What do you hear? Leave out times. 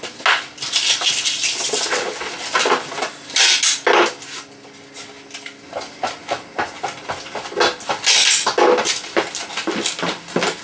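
Hard objects being handled.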